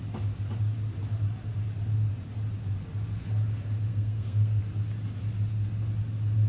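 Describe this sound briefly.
A steady low rumble that runs unbroken and hardly changes, with a few faint clicks over it.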